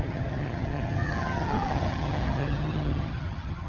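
A motor vehicle passing on the road: a low rumble that swells about a second in and then fades, with a falling whine as it goes by.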